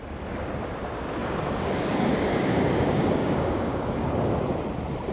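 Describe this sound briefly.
Gulf of Mexico surf: small waves breaking and washing up the beach.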